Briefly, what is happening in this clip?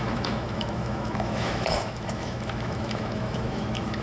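A dog chewing and tearing at a plush stuffed toy: scattered small clicks and soft chewing noises.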